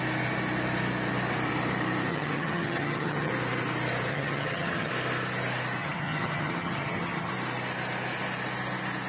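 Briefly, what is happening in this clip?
Wood-Mizer portable band sawmill running under load, its engine humming steadily while the band blade saws through a cedar cant, with a steady high hiss over the engine.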